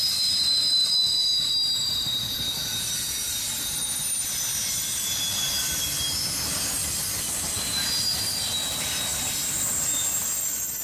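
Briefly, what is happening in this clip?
Freight train cars rolling past, the wheels squealing against the rails: several high, wavering squeals that slide slowly in pitch over a steady rumble.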